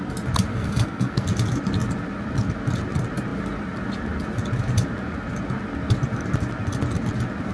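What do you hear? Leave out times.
Typing on a computer keyboard.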